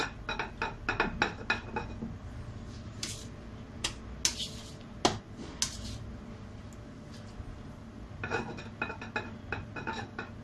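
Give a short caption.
Metal utensils clinking and tapping.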